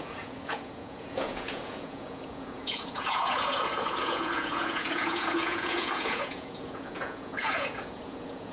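A measuring cup of water poured into a pan of dry quinoa, a splashing pour of about three and a half seconds, then a short splash and drips.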